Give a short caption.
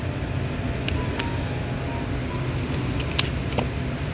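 Steady low rumble of a large store's background noise, with a few light clicks and knocks.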